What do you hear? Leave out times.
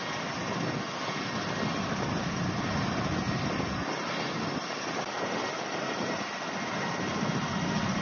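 MV-22 Osprey tiltrotor aircraft running nearby: a steady noise of turboshaft engines and proprotors with a faint high whine.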